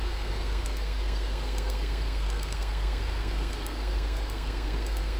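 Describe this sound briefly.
A steady low electrical hum and hiss.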